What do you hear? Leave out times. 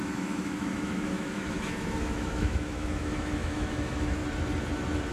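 Tractor engine running at a steady speed.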